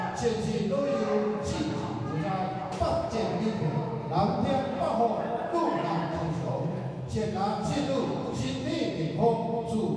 In the temple
Zoom H4n+ Rode NT4
Gongliao District, New Taipei City, Taiwan, 21 November, 14:52